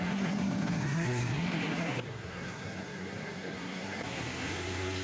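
Street traffic: vehicle engines running as cars and a pickup-truck taxi pass close by, with a steady low hum. About two seconds in, the sound drops abruptly to a quieter traffic hum.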